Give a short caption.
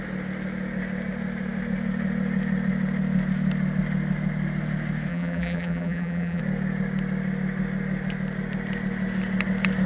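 Lotus Exige S V6 Roadster's supercharged 3.5-litre V6 idling steadily.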